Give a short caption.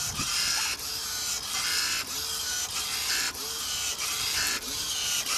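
Electric wave-maker paddle of a small demonstration wave tank running.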